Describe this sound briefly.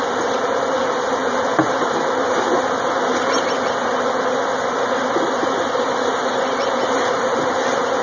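A large mass of honeybees buzzing steadily, a disturbed swarm being shaken from its box into a top-bar hive.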